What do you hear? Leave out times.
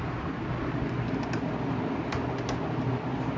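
A steady rumbling background noise, with scattered light clicks and knocks from a screwdriver working the screws of a plastic laptop base panel.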